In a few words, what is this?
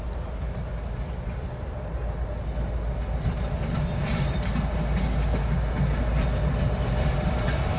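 freight train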